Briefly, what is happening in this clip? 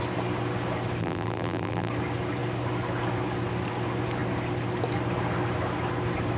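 Reef aquarium's filtration running: a steady trickle of moving water over a constant low pump hum.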